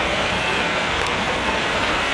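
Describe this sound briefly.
Steady rush of muddy landslide runoff flowing down a paved road: a constant, even hiss of moving water.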